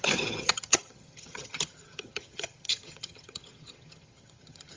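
Scissors snipping through the end of a 35mm film strip: a short cutting rasp near the start, then a few crisp clicks of the blades over the next couple of seconds, and quieter after that.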